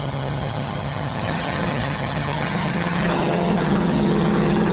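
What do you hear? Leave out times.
A six-wheel-drive trial truck's diesel engine working under load as it crawls over mud mounds, with a faint high whine slowly rising in pitch.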